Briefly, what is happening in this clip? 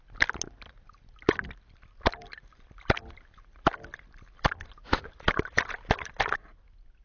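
Tea in a mug sloshing and squishing.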